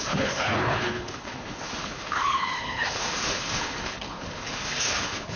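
A large cardboard box thumps down on the floor about half a second in, with rustling of the cardboard being handled. Near the middle a cat gives one short meow.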